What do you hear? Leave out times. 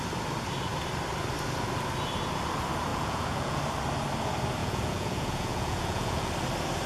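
Steady low outdoor rumble, an even noise with no distinct events.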